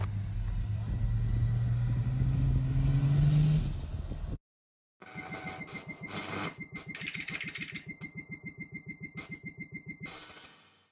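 A turbocharged truck engine accelerating, its pitch rising steadily for about five seconds. After a brief cut it is heard again with a fast, even pulsing and a faint high whistle.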